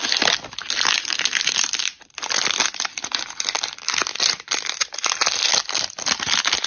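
A small blind-box wrapper bag being crinkled and torn open by hand: a dense, continuous crackling with a short pause about one and a half seconds in.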